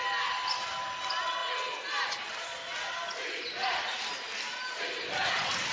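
A basketball being dribbled on a hardwood court, with a steady hum of arena noise and voices underneath.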